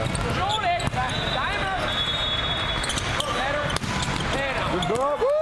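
Volleyball rally in a large echoing sports hall: sharp hits of the ball and sneaker squeaks on the court, with players' shouts over the babble of other courts. Near the end comes a long squeal that falls in pitch, as a player goes down on the floor.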